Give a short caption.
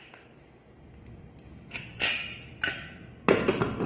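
A pressure cooker's lid being put on and closed.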